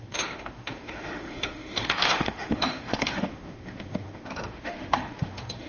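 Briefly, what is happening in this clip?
Metal clinks, taps and scrapes of a spark plug and a plug wrench being handled and fitted at a motorcycle's V-twin cylinder head. Scattered sharp clicks run throughout.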